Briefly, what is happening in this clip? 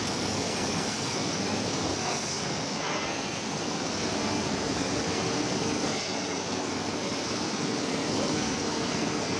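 Steady, loud machinery noise on a steel drum production floor.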